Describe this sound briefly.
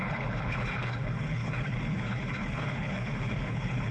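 Motorcycle engine running steadily under way, a constant loud drone with no change in pace.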